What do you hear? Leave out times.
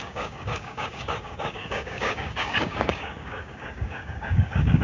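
A dog panting rapidly.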